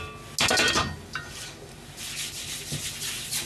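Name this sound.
wok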